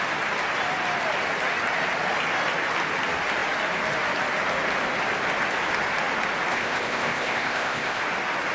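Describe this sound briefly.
A large concert-hall audience applauding: a dense, steady wash of clapping.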